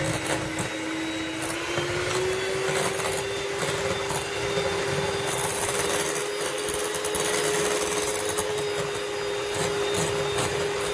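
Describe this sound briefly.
Electric kitchen mixer running steadily, mixing a cream with dissolved gelatin.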